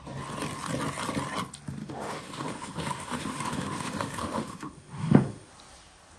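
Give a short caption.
Metal spoon stirring and scraping a thick, oily spice mixture in a clay bowl.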